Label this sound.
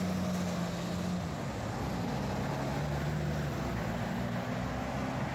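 garbage truck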